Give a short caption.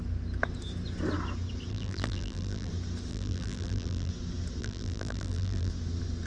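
Scattered small clicks and rubbing of a road bike tire's bead as gloved hands push it over the rim edge, over a steady low background hum.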